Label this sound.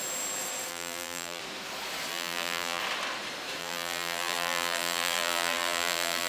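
drilling machine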